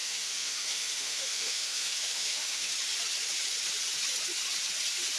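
Steady rush of a stream running over rocks.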